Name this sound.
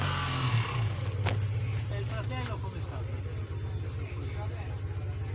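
car engine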